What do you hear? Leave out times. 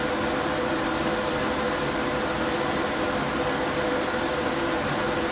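TIG welding arc burning steadily on steel plate: an even hiss with a faint steady hum under it. The 140 welder is working on 3/16-inch plate, heavier than its 1/8-inch rating, so the arc runs too cold and the weld goes very slowly.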